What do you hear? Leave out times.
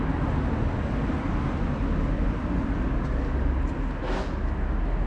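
Road traffic.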